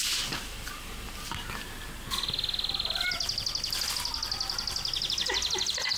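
Rapid, high-pitched chirping trills, steady in pitch: one starts about two seconds in and a second, higher trill joins about a second later, both running on. A short rustle comes at the very start.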